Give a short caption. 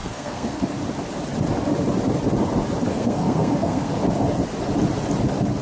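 Thunderstorm: steady heavy rain with rolling thunder.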